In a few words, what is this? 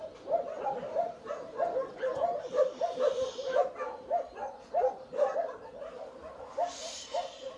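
dog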